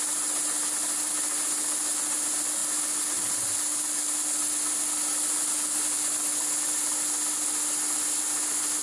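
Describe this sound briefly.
MAHO MH700C CNC milling machine running steadily while milling a Hirth coupling, with a constant hum and hiss.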